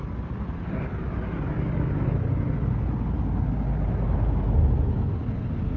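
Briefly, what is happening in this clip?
Steady low outdoor rumble.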